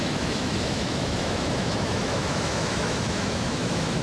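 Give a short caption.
Pacific surf on a sandy beach: waves breaking and washing up the shore in a steady rush.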